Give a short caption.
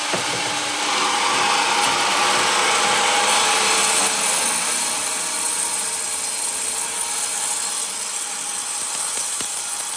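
Large vertical band saw running and resawing a wooden plank lengthwise: a steady machine hum under the rasp of the blade cutting through the wood.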